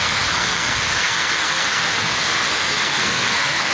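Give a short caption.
Heavy rain falling steadily on the roofs, a dense, even hiss that holds its level throughout.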